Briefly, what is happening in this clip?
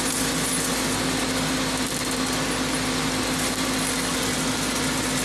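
Excavator-mounted hydraulic mulcher head running on a Volvo 150 wheeled excavator, its rotor shredding brush and small saplings over a steady machine hum. The shredding gets louder several times as the head bites into denser growth.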